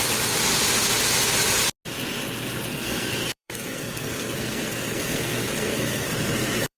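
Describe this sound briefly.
Cooking sounds in several short clips.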